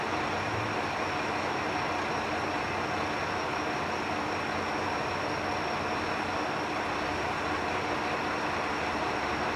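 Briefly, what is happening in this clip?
Joso Line diesel railcar pulling out of a station.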